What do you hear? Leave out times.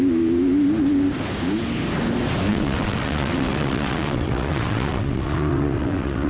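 2021 GasGas 250 dirt bike engine being ridden hard around a motocross track, its revs rising and falling constantly with throttle and gear changes. There are several brief drops in revs along the way.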